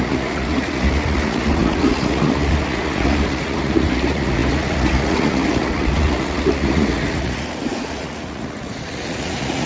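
Sea waves washing against a rocky shore, with wind buffeting the microphone in gusts that ease off near the end.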